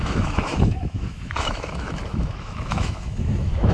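Mountain bike rolling fast over a bumpy dirt trail: tyre noise on dirt with the bike rattling and knocking over the bumps.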